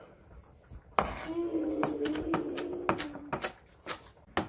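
Chef's knife chopping green onion on a wooden cutting board: a string of sharp, irregular chops. A steady humming tone is held for about two seconds, starting about a second in.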